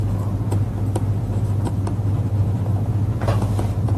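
Stylus writing on a tablet screen: faint, irregular taps and short scratchy strokes as the words are handwritten, with a slightly longer scratch about three and a half seconds in. A steady low hum runs underneath.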